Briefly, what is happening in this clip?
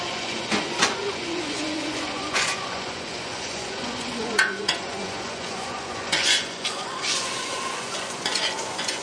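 Egg-and-cabbage patty and a slice of ham sizzling on a flat-top griddle, with sharp clicks and scrapes of metal tongs and a spatula against the hot plate.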